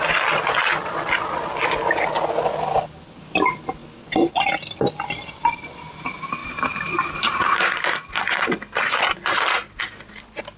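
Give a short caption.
Pepsi poured from a bottle into a glass jar, fizzing, the pouring tone rising in pitch as the jar fills.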